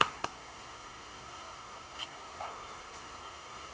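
A small chicken egg being cracked: two sharp taps of the shell a quarter-second apart near the start, then a fainter click about two seconds in.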